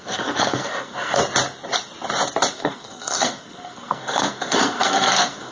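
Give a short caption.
Hands handling a large cardboard shipping box: irregular crackling, scraping and knocks.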